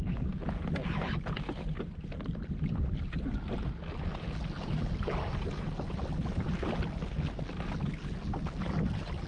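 Wind rumbling on the microphone and choppy lake water lapping against a pontoon boat, with scattered small knocks and splashes.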